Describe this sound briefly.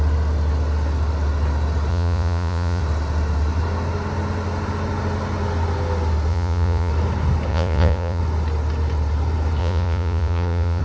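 Steady low diesel drone of a Cat 320 GC excavator at work, with a dump truck's engine close by. A few sharp knocks cut through it.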